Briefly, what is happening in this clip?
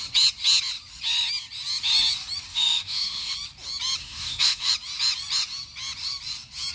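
Rainbow lorikeets calling: a continuous, rapid stream of shrill chattering notes.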